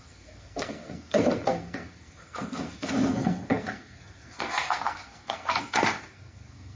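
Plastic food containers knocking and clattering as they are pulled out of a freezer compartment, a series of irregular knocks and rustles starting about a second in, ending with the lid of a frozen-meat tub being pulled off.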